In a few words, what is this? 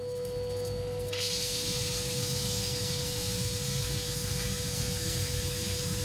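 lathe sanding disc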